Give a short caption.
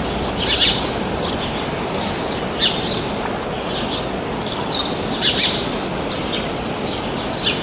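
House sparrow chirping.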